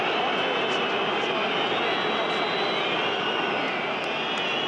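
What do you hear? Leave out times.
Large stadium crowd roaring as a try is grounded: the roar swells at once and holds steady.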